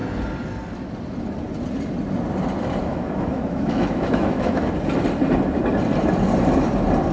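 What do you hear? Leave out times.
Tatra T3 tram running across a junction of tram tracks, its wheels rumbling on the rails and clacking over the track crossings.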